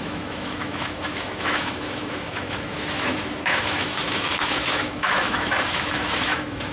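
Plastic cling film crinkling and rustling as it is rolled and pulled tight around a filled bread log, louder in two stretches in the second half.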